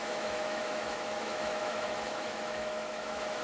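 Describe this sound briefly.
Grain conveyor belts running while wheat pours off a tipping trailer onto them: a steady mechanical hum with a constant tone, unchanging throughout.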